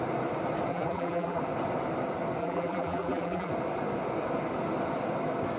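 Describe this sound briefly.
1922 Fairbanks Morse Y-V hot-tube semi-diesel engine running, a loud, steady mechanical noise that holds even throughout.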